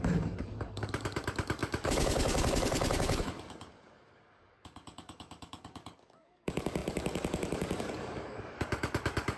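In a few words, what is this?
machine gun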